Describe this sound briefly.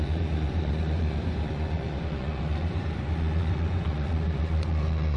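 Diesel farm tractor engines running under load while working a flooded paddy field.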